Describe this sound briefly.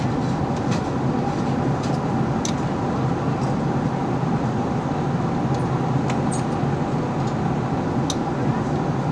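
Steady cabin noise of an Airbus A380 in flight: an even low rumble of airflow and engines, with a faint steady hum above it.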